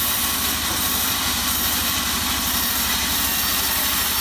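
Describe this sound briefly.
Vertical band saw running and ripping a teak slab lengthwise: a steady low drone from the saw's drive under the hiss of the blade cutting wood. The cutting noise grows and eases a few times as the slab is pushed through.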